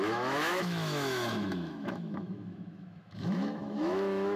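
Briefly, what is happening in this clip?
Lamborghini Diablo GT's 6.0-litre V12 engine, first running steadily at low revs.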